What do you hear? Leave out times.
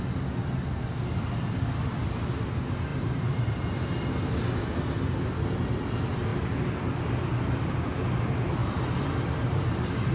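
AVIC AG600 amphibious aircraft's four WJ-6 turboprop engines running as it taxis, a steady low propeller drone over an even hiss.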